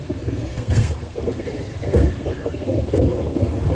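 Drum kit playing slow, regular beats about once a second through a stage sound system, each hit a deep thud.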